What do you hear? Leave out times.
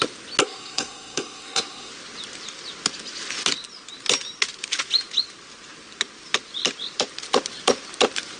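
Hatchet chopping thin stems and brush.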